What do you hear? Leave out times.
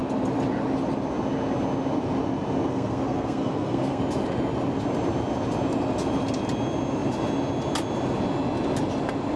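Steady cabin roar inside a Boeing 737 MAX 8 in flight on approach: engine and airflow noise with a steady low hum and a few faint ticks scattered through it.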